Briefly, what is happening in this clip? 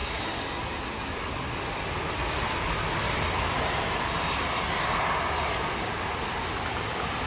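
Airbus A320 jet engines running as the airliner touches down and rolls out along the runway.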